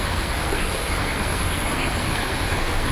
頭城鎮金盈里, Yilan County - Under the bridge
Under the bridge, The sound of water, Traffic Sound, Birdsong, Very hot weather
Yilan County, Taiwan, 7 July 2014, 16:29